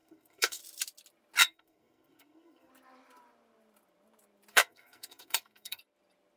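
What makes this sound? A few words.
metal parts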